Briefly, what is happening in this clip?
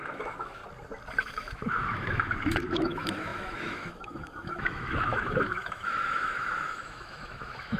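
Scuba regulator breathing underwater.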